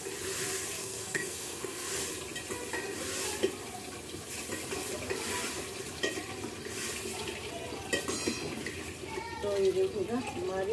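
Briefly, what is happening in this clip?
Potato and bottle-gourd pieces frying with a steady sizzle in a metal pot.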